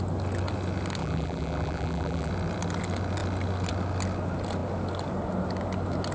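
A cat crunching dry kibble: irregular crisp clicks of chewing in clusters, over a steady low hum.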